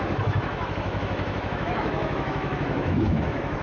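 Assassin 400 motorcycle engine idling with an even low pulse while the bike waits with rider and passenger aboard, with a short louder low surge about three seconds in.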